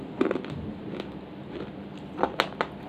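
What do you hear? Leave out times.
Close-up biting and chewing of dry clay pot pieces.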